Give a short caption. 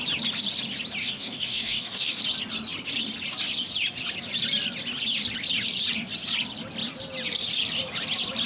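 Many small birds chirping rapidly and continuously in a dense chorus.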